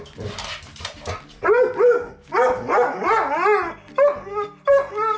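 Dog vocalizing excitedly in a run of about six short, wavering yowl-barks and whines, the eager "talking" of a dog that has just been asked if it wants to go for a walk.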